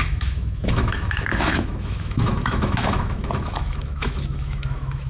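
Scattered light clicks and knocks of parts being handled, irregular and unevenly spaced, over a low steady hum.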